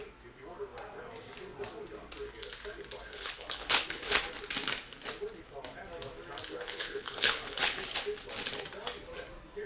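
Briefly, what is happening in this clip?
Foil trading-card packs crinkling and being torn open by hand, with cards handled between them.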